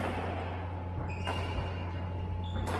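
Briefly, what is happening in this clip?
Badminton rackets striking shuttlecocks on nearby courts: four sharp smacks, echoing in a large indoor hall, over a steady low hum.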